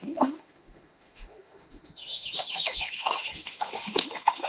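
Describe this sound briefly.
Songbirds singing in several bouts of rapid, high trills, with gaps between them. Under them come splashing and water noise from a hooked brown trout thrashing at the surface of the river.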